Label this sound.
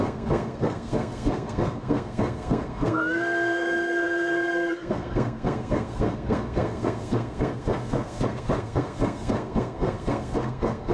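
steam locomotive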